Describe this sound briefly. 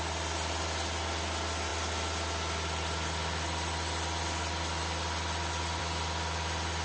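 TimberKing 2000 bandsaw mill running steadily, its engine carrying the saw head down the log on a cut through eastern red cedar.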